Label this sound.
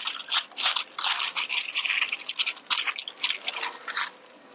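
plastic bag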